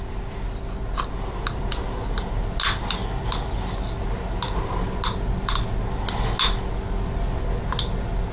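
A clear plastic aligner tray clicking and snapping as fingers press it onto the upper teeth: about a dozen small, irregular clicks, the sharpest about three seconds in and again past six seconds. It is a top tray that is not going fully into place.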